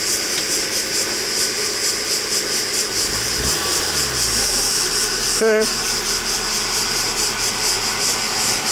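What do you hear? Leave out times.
Steady, high, fast-pulsing buzzing chorus of insects.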